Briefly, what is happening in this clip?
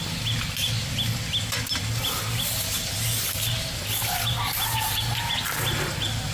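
Outdoor ambience: birds calling now and then over a steady low hum, with a few sharp light clicks.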